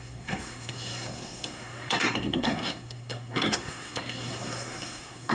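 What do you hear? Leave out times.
Four-jaw lathe chuck being adjusted by hand with a chuck key.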